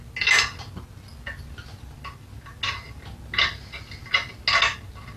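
Light, scattered metallic clicks and taps, about eight over a few seconds, from metal engine parts and tools being handled.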